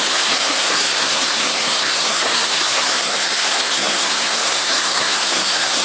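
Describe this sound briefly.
Small spring-fed waterfall: water splashing steadily from a mossy rock face into a shallow pool.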